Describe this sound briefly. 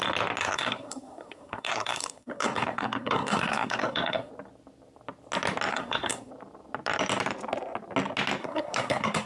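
Glass marbles rolling and dropping through the carved channels and tunnels of solid beech-wood Cuboro blocks.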